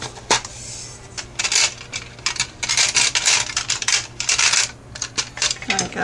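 Metal tin of paintbrushes being handled and rummaged through: a run of clicks, clatters and metallic clanks as brush handles knock against each other and the tin, busiest from about two and a half seconds in.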